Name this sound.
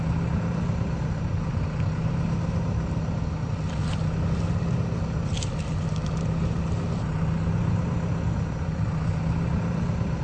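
backhoe engine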